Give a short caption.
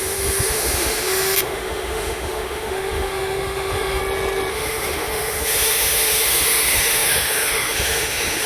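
Huina remote-control excavator's small electric motors whining as it digs, the whine shifting in pitch as the boom, bucket and tracks move, over a steady hum.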